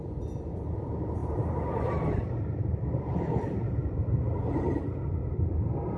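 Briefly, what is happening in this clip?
Tram running along its rails, growing louder as it draws near and passes.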